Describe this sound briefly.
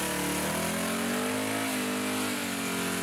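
Holden VH Commodore V8 held at high revs in a burnout, its note rising and falling as the throttle is worked, over the steady screech of the spinning rear tyres.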